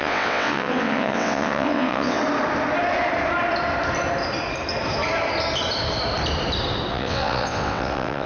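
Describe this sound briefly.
Live basketball game in a gymnasium: the ball bouncing on the hardwood floor, with voices throughout.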